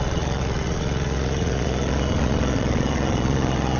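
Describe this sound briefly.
Troy-Bilt TB30R riding mower's engine running steadily.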